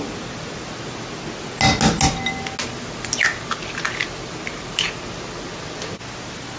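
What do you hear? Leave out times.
Eggs tapped and cracked against a glass bowl: a scatter of sharp clinks and knocks.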